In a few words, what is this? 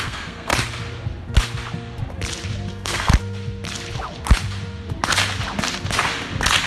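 whip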